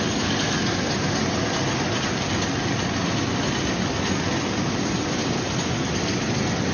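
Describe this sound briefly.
Bread crumb production line machinery running, conveyors and processing equipment together making a loud, steady factory din.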